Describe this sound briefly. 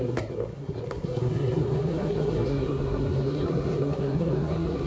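Motorcycle engine running as it is ridden along a street.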